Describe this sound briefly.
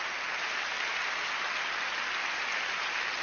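Large concert-hall audience applauding, a dense, even clapping held steady throughout.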